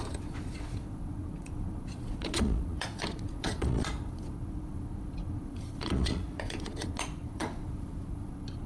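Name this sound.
shrinker stretcher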